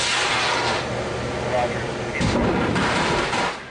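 A small lightning-triggering rocket launching with a rushing whoosh. About two and a half seconds in comes a louder, deeper crack and rumble of thunder from the lightning it brings down the trailing wire.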